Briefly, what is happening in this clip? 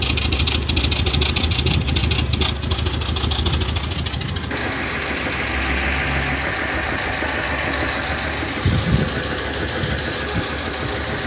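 Fiat Grande Punto petrol engine idling roughly and misfiring, with an uneven puffing at the tailpipe.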